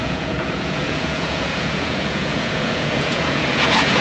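Jeep Wrangler Rubicon crawling slowly over slickrock toward the microphone, its engine running steadily and growing a little louder as it nears, with a short burst of noise about four seconds in.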